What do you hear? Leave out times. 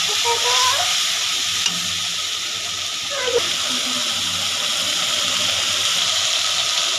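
Onion paste and turmeric frying in hot oil in a black iron kadai, a loud steady sizzle.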